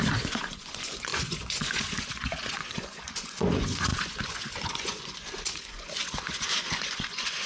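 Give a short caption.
Dogs chewing and crunching raw chicken heads: irregular wet crunches and clicks.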